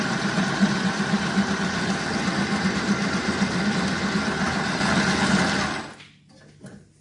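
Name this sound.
dough mixer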